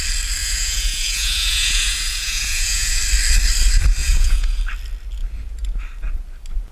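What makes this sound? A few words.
zip wire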